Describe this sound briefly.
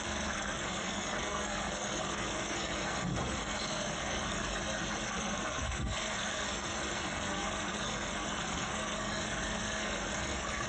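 Toyota Calya engine idling steadily at about 700 rpm while it warms up, coolant not yet hot enough to open the thermostat.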